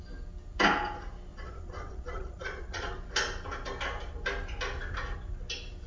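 Phillips screwdriver turning small screws into a metal mailbox mounting bracket: a run of irregular metallic clicks and scrapes, with a sharper knock about a second in.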